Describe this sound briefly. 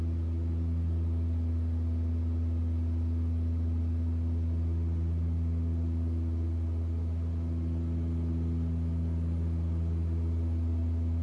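Cabin drone of a DHC-6 Twin Otter's Pratt & Whitney Canada PT6A turboprops and propellers in flight, heard from the seat beside the engine.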